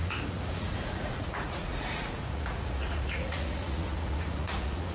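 A few faint, irregular clicks and taps from handling a plastic squeeze bottle of fabric paint, over a low steady hum.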